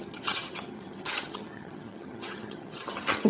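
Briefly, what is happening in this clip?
Ice cubes being cracked out of a plastic ice tray and dropped into a clay pot of tamarind water: a scattered string of sharp clicks and knocks.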